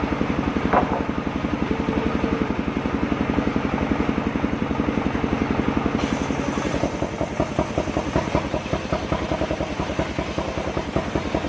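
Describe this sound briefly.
Engine-driven circular sawmill running steadily, its blade ripping lengthwise through a waru (sea hibiscus) log.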